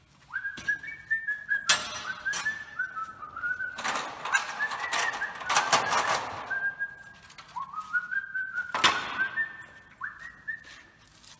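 A person whistling a tune in short phrases that step upward in pitch, broken by a few sharp knocks and a stretch of clattering about halfway through.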